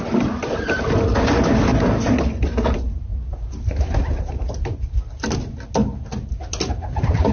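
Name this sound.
pigeon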